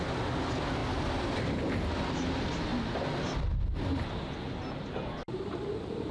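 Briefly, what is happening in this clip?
Loud, steady airport-terminal ambience: a continuous rush of noise with indistinct crowd voices.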